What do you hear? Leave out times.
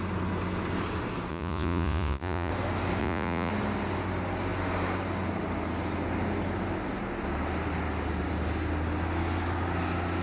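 Diesel engines of heavy earthmoving machinery running and working. The low engine note steps up and down several times.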